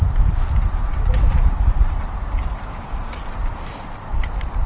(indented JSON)
{
  "title": "N Cascade Ave, Colorado Springs, CO, USA - Wind in the Trees",
  "date": "2018-04-28 16:27:00",
  "description": "Northwest Corner of South Hall Quad. Dead Cat used. Set 18\" off the ground on the stone base of a lamp post pointed up at the tree branches.",
  "latitude": "38.85",
  "longitude": "-104.82",
  "altitude": "1846",
  "timezone": "America/Denver"
}